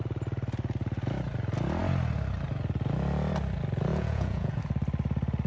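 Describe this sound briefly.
Husqvarna 300 TPI two-stroke enduro motorcycle engine revving up and down in repeated bursts as the bike climbs onto a log.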